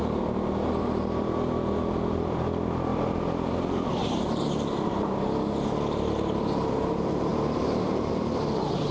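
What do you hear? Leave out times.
Petrol rental go-kart engine heard from onboard, its pitch rising and falling again and again as the kart accelerates and lifts off through the corners, with the engines of nearby karts mixed in.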